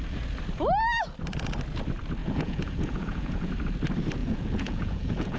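Wind buffeting the microphone and a mountain bike rattling over a rough trail during a ride. About half a second in comes a short, high, rising-then-falling whoop.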